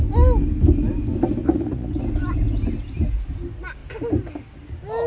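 A small child's short, high-pitched wordless vocal sounds, a couple near the start and a longer rising-and-falling one near the end, over a steady low rumble.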